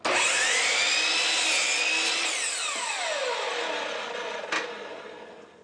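Electric miter saw switched on with a sudden loud whine and cutting through a pine board, then the trigger released and the blade winding down, its whine falling steadily in pitch as it fades. A single sharp click near the end.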